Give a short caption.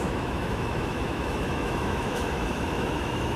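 Seoul Line 8 subway train running through a tunnel, heard from inside the car.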